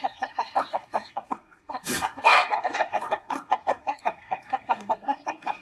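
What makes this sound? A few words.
chicken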